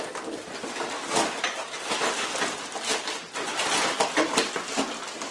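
Cardboard and clear plastic packaging rustling and crinkling in irregular bursts as a kick drum pedal is lifted out of its box and unwrapped.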